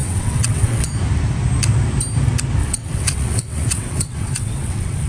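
Zippo lighter's hinged metal lid flicked open and snapped shut repeatedly: about a dozen sharp metallic clicks at an uneven pace, stopping near the end. A steady low rumble runs underneath.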